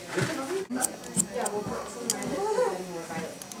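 A few short, sharp snips of hairdressing scissors cutting hair, under quiet talk.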